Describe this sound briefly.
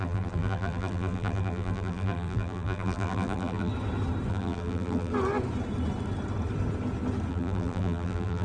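Motor-driven sugarcane crusher running steadily, its rollers pressing cane, with a constant low mechanical hum and grinding.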